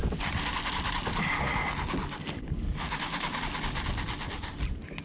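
Baitcasting reel whirring as line goes out on a cast and is cranked back in, in two stretches with a short break about two and a half seconds in.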